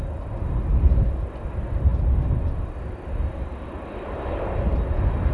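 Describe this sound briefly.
Gusting wind buffeting the microphone as a low, uneven rumble, over the steady run of a taxiing twin-engine jet airliner's engines.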